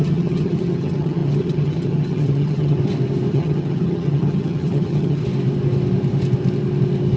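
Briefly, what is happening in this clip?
Airliner cabin noise on the ground: a steady drone of the jet engines at low thrust and the cabin air.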